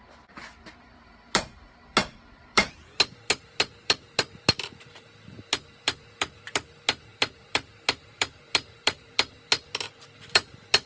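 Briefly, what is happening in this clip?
Hand hammer forging hot leaf-spring steel on an anvil.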